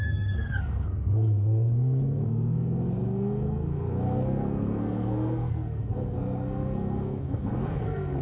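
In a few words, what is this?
car engine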